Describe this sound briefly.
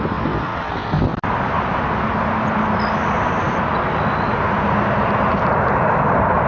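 Airbus A380 on final approach: the steady rush of its four jet engines grows slowly louder as it comes nearer.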